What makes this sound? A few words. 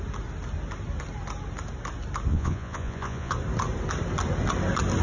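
horse hooves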